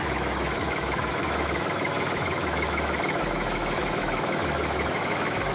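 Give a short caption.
Tractor engine sound running steadily at idle, a dense rumble with an uneven low throb.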